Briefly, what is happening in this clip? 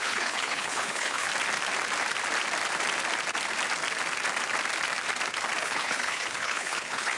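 Studio audience applauding steadily.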